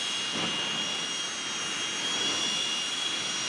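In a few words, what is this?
jet engine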